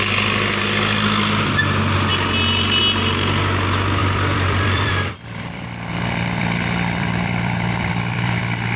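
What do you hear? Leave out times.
Diesel farm tractor engines running steadily under load as they haul sugarcane-laden trailers uphill, a continuous drone with a low hum.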